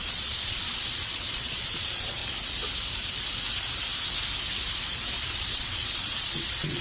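Beef burger patties sizzling on a hot flat-top griddle: a steady hiss.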